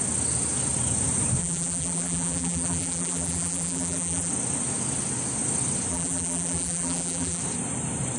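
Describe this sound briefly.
Steady, high-pitched drone of an insect chorus over a low rumble.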